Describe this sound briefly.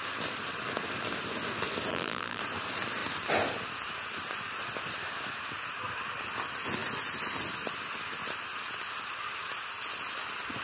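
Steady crackly hiss with scattered faint clicks.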